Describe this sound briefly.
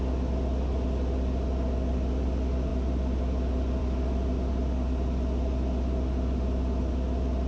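Steady, unchanging drone of a Van's RV-6A light aircraft's piston engine and propeller, heard in the cockpit.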